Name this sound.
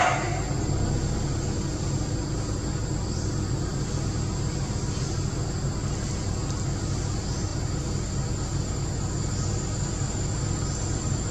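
motor vehicle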